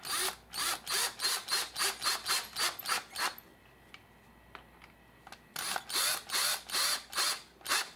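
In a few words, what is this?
screwdriver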